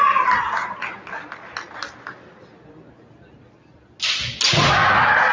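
Drawn-out, high-pitched kiai shouts from female kendo fencers: one shout falling away at the start, then a few light taps, a quiet pause, and a second long shout breaking in suddenly about four seconds in.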